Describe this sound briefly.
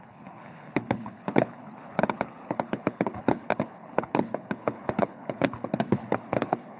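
Fireworks display going off in a rapid barrage.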